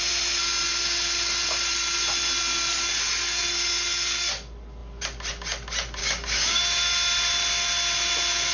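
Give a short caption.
Cordless drill boring holes in wooden easel legs: a few short trigger blips.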